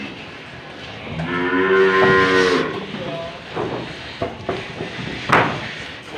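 A cow moos once, a long low call of about a second and a half. A few sharp knocks follow, the loudest near the end.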